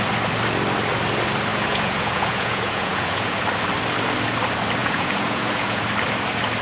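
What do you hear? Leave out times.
Shallow, rocky river flowing.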